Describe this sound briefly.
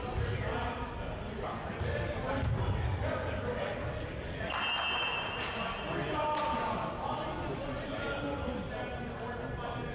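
A volleyball being struck by players' hands in rallies, a string of sharp smacks, amid unintelligible voices in a large echoing hall. Several short high whistle blasts sound through it.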